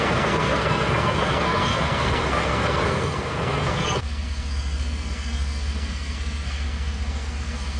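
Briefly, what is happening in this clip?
Shantui crawler bulldozer's diesel engine running while its steel tracks clatter as it pushes soil.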